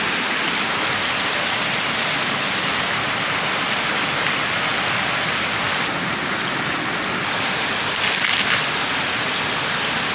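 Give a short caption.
Steady rush of a stream flowing over rocks.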